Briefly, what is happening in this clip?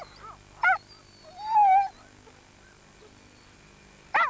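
Coursing sighthounds held back by the collar, yelping and whining in short high calls.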